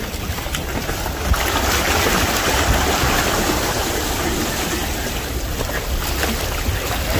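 Sea water washing and splashing against jetty boulders, a steady rushing noise that grows louder about a second in, with a single knock at that moment. A low rumble of wind on the microphone runs underneath.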